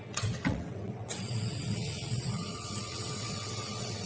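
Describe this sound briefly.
Automatic laser welding machine on aluminium frame corners: a steady hum.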